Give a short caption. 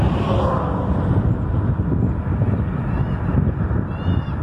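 Wind buffeting the microphone of a camera riding along on a moving bicycle.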